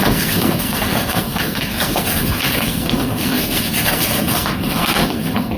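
Soft rustling and scraping as a plastic measuring cup scoops nutritional yeast flakes out of a bag, with a sharper click a little over four seconds in.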